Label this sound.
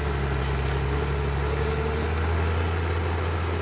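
diesel engine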